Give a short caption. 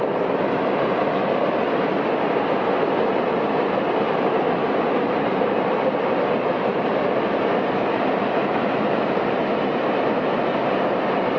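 Norfolk Southern mixed freight train's cars rolling across a steel deck truss bridge: a steady, unbroken rumble of steel wheels on rail.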